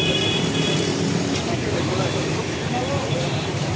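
Roadside street ambience: a steady rumble of road traffic with the faint, indistinct voices of a crowd, and a brief high tone in about the first second.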